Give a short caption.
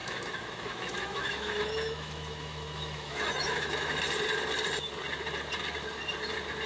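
Small crawler bulldozer working: its diesel engine runs steadily, the note rising and falling several times with the load, over a constant clatter and rattle from the steel tracks and blade.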